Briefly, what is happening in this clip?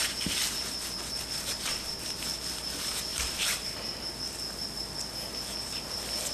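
Wooden rolling pin rolling tart dough on a silicone baking mat: irregular soft taps, clicks and short brushing swishes as the pin is pressed and pushed back and forth. A steady high-pitched tone runs underneath.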